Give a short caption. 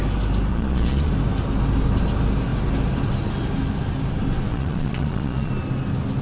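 Interior noise of a city bus on the move.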